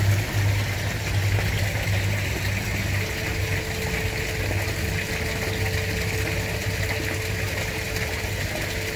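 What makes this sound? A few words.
running water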